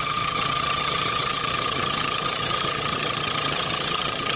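Petrol picket driver running steadily with a fast hammering, driving a 2.2 m steel fence end post into the ground; the big post pushes the machine to the limit of its performance.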